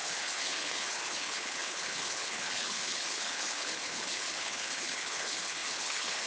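Set-piece fountain firework (gerb) spraying a column of sparks upward, giving a steady rushing hiss.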